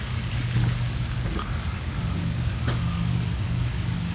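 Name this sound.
machine hum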